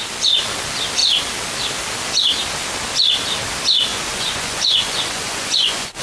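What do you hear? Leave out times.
A small bird calling faintly.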